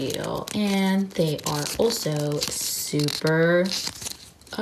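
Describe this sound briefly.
Pages of a small paper sticker book being flipped and handled, rustling and crinkling.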